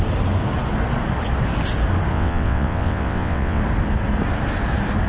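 Steady low rumble of outdoor street background noise, with a few faint short ticks scattered through it.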